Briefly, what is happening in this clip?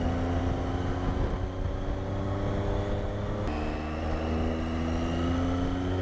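Triumph Tiger 800's three-cylinder engine accelerating, its note climbing steadily.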